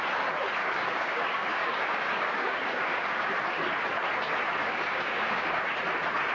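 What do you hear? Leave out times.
Audience applauding, a steady, even clapping.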